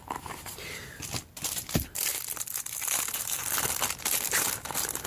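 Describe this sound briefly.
Clear plastic packaging bag crinkling and rustling in the hands.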